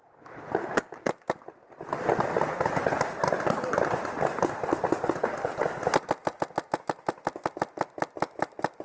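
Paintball marker firing in rapid strings of evenly spaced shots, about seven or eight a second. The strings pause briefly at the start, and from about one and a half to five and a half seconds in they are buried under a dense clatter of noise.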